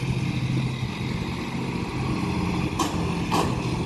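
Heavy dump truck's engine running steadily as it drives and turns, with two short scraping knocks about three seconds in, half a second apart: the stainless steel debris pan under the front-mounted Baffin magnetic sweeper scuffing the pavement.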